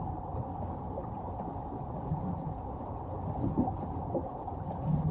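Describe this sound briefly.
Small motorboat's engine running at low, idle speed as the boat creeps forward: a steady, muffled low sound with water moving around the hull.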